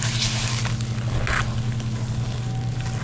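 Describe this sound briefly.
Water-soaked gym chalk crumbled and crushed by hand, crackling and scraping, with a few sharp snaps. A steady low hum runs underneath.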